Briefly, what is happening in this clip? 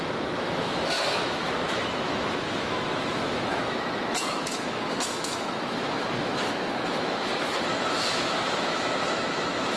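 Steady din of a tractor assembly line, with a few sharp metallic clinks and clicks scattered through it.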